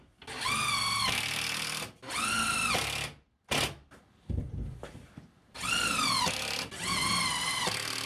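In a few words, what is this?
cordless drill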